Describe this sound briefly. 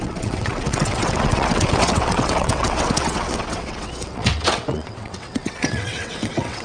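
Horse-drawn wagon approaching.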